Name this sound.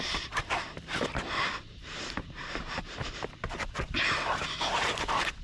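breathing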